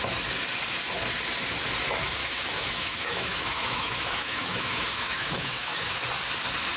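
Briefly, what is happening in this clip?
Pieces of cow foot sizzling steadily as they fry in hot curried oil in a metal pot, stirred with a wooden spoon that makes faint scraping ticks against the pot now and then.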